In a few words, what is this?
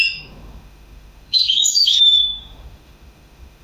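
goldfinch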